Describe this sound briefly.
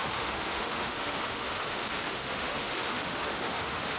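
Heavy hailstorm: hailstones and rain pelting wet pavement and parked cars as a dense, steady patter of many small hits.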